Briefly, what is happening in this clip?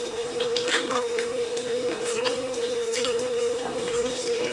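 Close-up eating sounds of fried chicken: irregular short clicks, crunches and mouth smacks as the breaded chicken is bitten and chewed.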